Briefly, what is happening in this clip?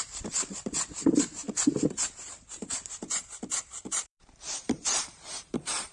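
Split mung dal being winnowed on a woven bamboo winnowing tray (kulo).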